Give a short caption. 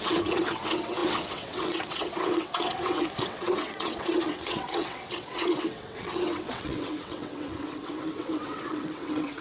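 Milk squirting from a cow's teats into a metal bucket of milk during hand milking, a fast, rhythmic run of squirts hissing into the pail.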